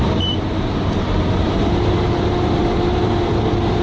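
Engine of a heavy snow-clearing machine running steadily, heard from inside its cab, with a low rumble and a steady whine over it. A short high beep sounds about half a second in.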